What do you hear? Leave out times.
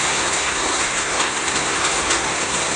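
Heavy rain falling steadily, a dense even hiss of rain on standing water, ground and foliage.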